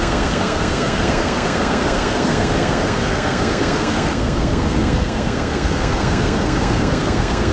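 Rushing water of a mountain valley stream running high after days of rain: a loud, steady roar of water with no breaks.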